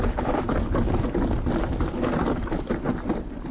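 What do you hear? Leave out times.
Mountain bike riding down a loose dirt trail.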